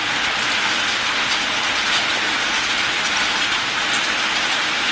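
Steady, even background hiss with no distinct events.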